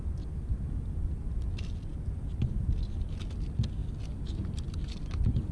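Steady low rumble of wind on the microphone, with three dull thumps about two and a half, three and a half and five seconds in as a hooked fish's tail knocks against the wooden dock boards.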